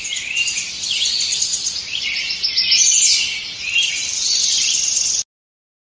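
Birds chirping with short, varied calls over a fast, steady high trill like insects, cutting off abruptly about five and a half seconds in.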